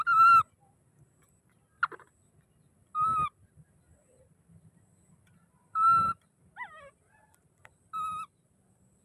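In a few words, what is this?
monkey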